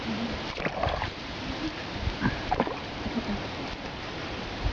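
A few light splashes and drips in a tub of water, about a second in and again near the middle, over a steady hiss.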